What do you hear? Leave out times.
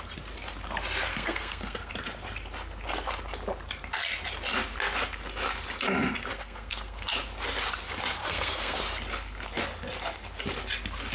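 Close-miked eating: chewing, lip smacking and food squished between the fingers as rice is mixed and eaten by hand, in many irregular small clicks and smacks.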